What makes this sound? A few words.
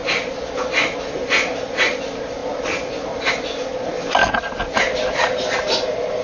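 cat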